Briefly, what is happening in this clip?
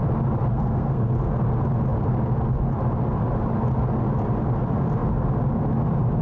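Steady road and engine noise of a moving car heard from inside the cabin, a continuous low hum and rumble.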